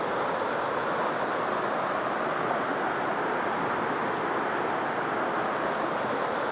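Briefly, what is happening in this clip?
Small waterfall pouring between boulders into a pool, a steady rush of water.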